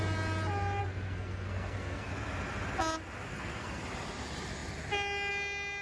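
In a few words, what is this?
tractor horn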